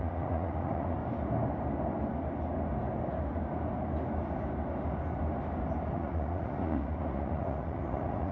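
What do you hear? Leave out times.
Moscow Metro train running between stations, heard from inside the carriage: a steady rumble of wheels and traction motors with a continuous low drone.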